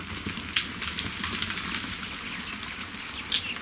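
A herd of eland stampeding off through dry bush, spooked by a bow shot: a dense clatter of hooves on dry ground and snapping brush over a low rumble, with a few sharper cracks about a second in and near the end.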